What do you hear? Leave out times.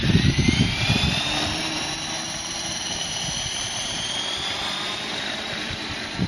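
Walkera V450D03 electric RC helicopter spooling up: the whine of its brushless outrunner motor rises steadily in pitch as the rotor gains speed.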